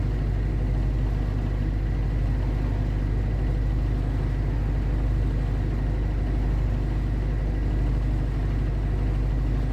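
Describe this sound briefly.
Diesel bus engine running steadily, heard from inside the bus as a constant deep rumble. A thin, steady high whine sits above it.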